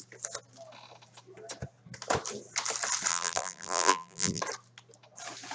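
Foil wrapper of an Upper Deck Trilogy hockey card pack crinkling and tearing as it is ripped open by hand, with the densest tearing from about two to four seconds in and shorter crinkles after.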